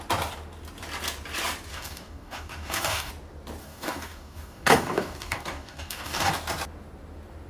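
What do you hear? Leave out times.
Irregular clicks, knocks and rustling of packaging and plastic containers being handled on a kitchen counter: a cardboard snack box opened and its packets tipped out and set into a plastic organizer.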